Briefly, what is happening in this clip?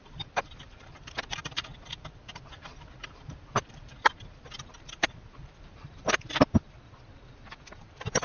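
Irregular metallic clicks and clinks from a hand socket wrench, bolts and nuts as cast Pelton wheel buckets are unbolted from the hub. Occasional louder knocks come from metal parts being set down on the bench.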